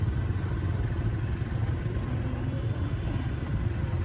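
Steady low rumble of street traffic with motorbike engines running, and faint voices in the background.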